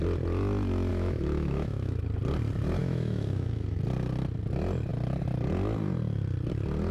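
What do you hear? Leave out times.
Dirt bike engine revving up and down repeatedly.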